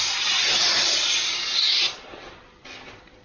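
Dual-action airbrush spraying a line of paint: a steady hiss of air that swells and eases as the trigger is worked, then cuts off about one and a half seconds in when the air is released.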